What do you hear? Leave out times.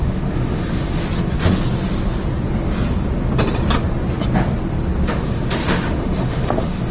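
Restaurant kitchen work noise: scattered knocks and clatter of pans and utensils over a steady low hum.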